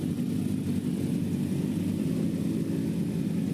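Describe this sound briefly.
Parked superbike engines idling: a steady low engine drone that holds an even pitch and level, with no revving.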